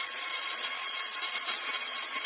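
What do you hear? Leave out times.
Metal lathe fitted with a Globe milling attachment running, its spindle turning a 14-inch aluminium faceplate: a steady machine whine with several high tones over a dense hiss.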